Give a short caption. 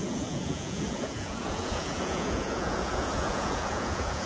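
Wind rushing over the microphone with the steady wash of ocean surf behind it, swelling and easing a little without any pattern.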